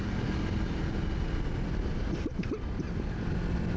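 125 cc motorcycle engine running steadily on the move, with wind noise on the helmet-mounted microphone. A few short wavering sounds come through around the middle.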